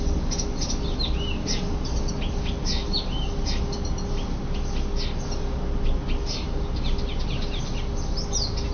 Birds are singing in the street. There is a construction site not far from the place, and the sound signals made by trucks can be heard.